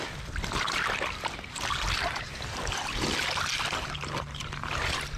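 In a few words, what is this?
water sloshing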